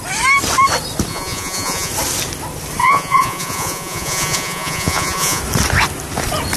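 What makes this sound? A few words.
cat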